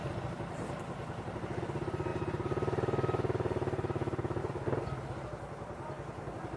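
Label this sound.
motorcycle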